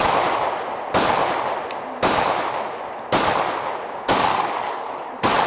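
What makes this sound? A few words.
pistol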